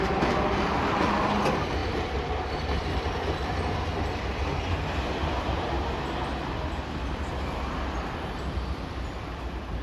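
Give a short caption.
Hiroden streetcar No. 702 running past on street track: the wheels rumble over the rails and the car hums.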